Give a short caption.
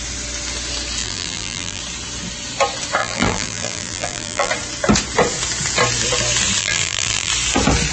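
Olive oil and butter sizzling in a hot pan with black peppercorns.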